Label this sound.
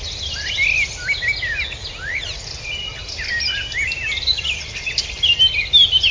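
bird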